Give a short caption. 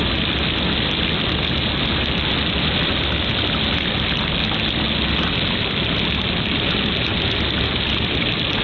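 Playground water sprinklers spraying, a steady hiss of water falling on wet pavement.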